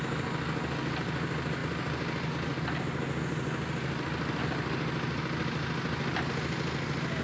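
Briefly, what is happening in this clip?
Diesel power pack of a hydraulic static pile driver running steadily under load, driving the hydraulic jacks that press the pile into the soil.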